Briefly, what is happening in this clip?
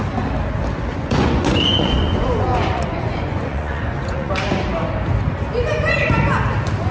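Futsal ball being kicked and bouncing on a hard gym floor in a string of sharp thuds.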